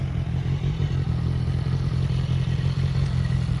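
2011 BMW S1000RR's inline-four engine idling steadily through a Jardine RT5 carbon-fibre exhaust.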